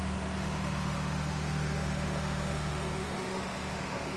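Steady rain falling on a concrete rooftop and potted plants, an even hiss, over a steady low machine hum that eases slightly about three seconds in.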